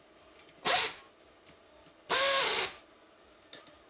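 Handheld power screwdriver running in short bursts to drive in the bolts of a Suzuki DRZ400's starter gear cover: a brief burst about a second in, then a longer one with a motor whine a little past two seconds.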